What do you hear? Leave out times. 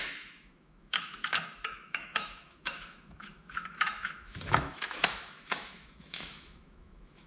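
Clinks and knocks of metal tools and clutch parts being handled.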